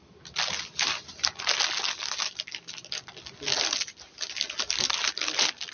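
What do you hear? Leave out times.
Plastic packaging of a packed suit set crinkling and rustling in irregular bursts as it is handled and stood on a counter.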